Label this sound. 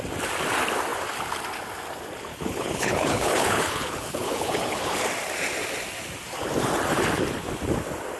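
waves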